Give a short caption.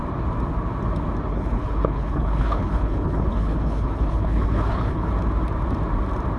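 Steady low road rumble of tyres and engine heard inside a moving car's cabin while cruising on an open road.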